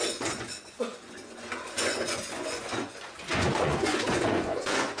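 Dishes and pans clattering and knocking in a kitchen sink during a scuffle, loudest in a long noisy burst about three and a half seconds in and a shorter one near the end.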